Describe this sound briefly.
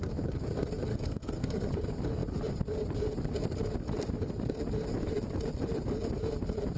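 Heavy wind rumble on a microphone riding on a human-powered aircraft as it rolls down the runway on its take-off run.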